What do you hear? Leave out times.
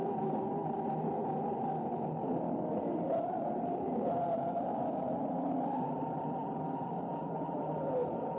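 Muffled, low-fidelity audience recording of a live concert in an arena: a loud, dense wash of band and crowd sound with wavering tones, dull as if the treble were cut off.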